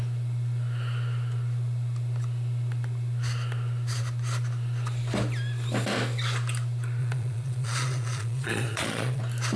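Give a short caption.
A steady low electrical hum, with a few sharp clicks from working a computer to draw.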